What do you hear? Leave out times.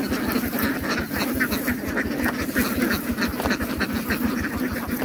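A flock of ducks quacking without pause, many calls overlapping.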